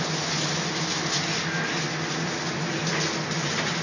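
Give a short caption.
Steady machine hum and rushing air of a hog barn's ventilation equipment running.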